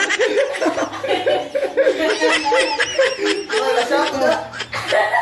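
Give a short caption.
Several people laughing and chattering over one another.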